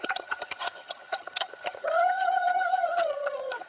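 Wet mouth clicks and smacking of someone eating and drinking, with a held 'mmm' hum of a voice for about a second and a half in the middle, dropping in pitch as it ends.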